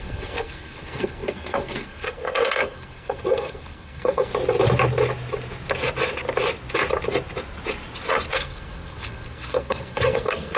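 Irregular clicks, knocks and rubbing of metal as a car's windscreen wiper spindle is handled and pushed up through its hole in the scuttle panel.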